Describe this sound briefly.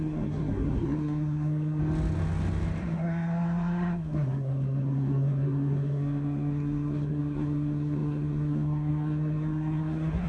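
Honda Accord CB7's engine under hard track driving, heard loud from inside the cabin.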